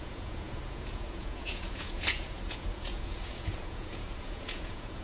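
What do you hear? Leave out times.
A few short crinkles and crackles from a gold-foil-wrapped slime stress ball being squeezed in the hand.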